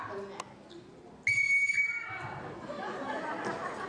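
A brief vocal shout, then a single short whistle blast about one and a half seconds in: one steady high tone held for about half a second. After it comes a murmur of audience chatter in a hall.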